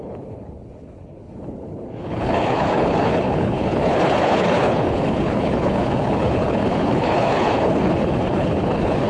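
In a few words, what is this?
wind noise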